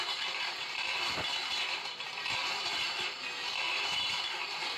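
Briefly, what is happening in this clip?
Manual chain hoist being hauled by hand to lift a hydraulic cylinder barrel: the steel chains rattle and clink continuously through the hoist, with many small irregular clicks.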